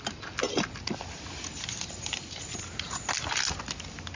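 Scattered small clicks and rustles, the loudest a couple of sharp clicks about three and a half seconds in; a cat starts to meow right at the end.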